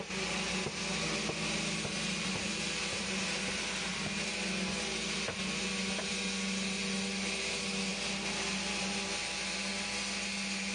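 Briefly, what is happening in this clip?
Concrete pump's engine running with a low rumble.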